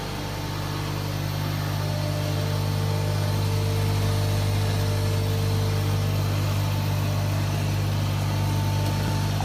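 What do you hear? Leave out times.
Automatic nylon cable tie tying machine running.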